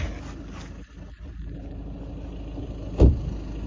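Car engine idling steadily, with a few light clanks in the first second and one short, loud bang a little after three seconds in.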